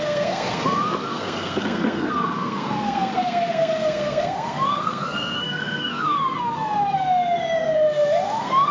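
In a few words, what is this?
fire truck siren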